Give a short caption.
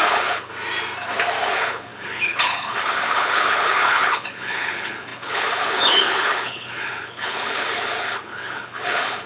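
A person blowing hard, in about six long breaths with short pauses, to push puddles of wet fluid acrylic paint outward across a canvas into blooms.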